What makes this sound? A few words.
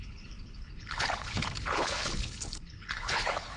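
fish splashing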